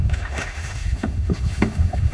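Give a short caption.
Steady low rumble of wind on the microphone, with scattered short splashes and knocks as a hooked fish is grabbed at the waterline beside a small boat.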